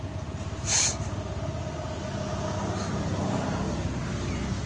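A steady low engine rumble with a regular pulse, carrying a faint steady hum. About a second in, a brief loud hiss stands out above it.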